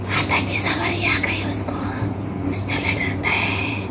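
A woman whispering in two breathy stretches of speech, over a steady low hum.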